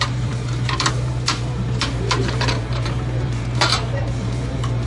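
Irregular sharp clicks and taps against a metal platter as fingers pick the last scraps of food off it, about eight in five seconds, over a steady low hum.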